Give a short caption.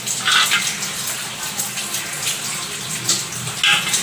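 Banana leaf crinkling and rustling as hands fold it into a parcel: a few short crackles.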